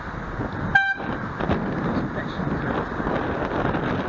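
A short horn toot, one brief pitched blast about a second in, over a steady rush of wind and road noise.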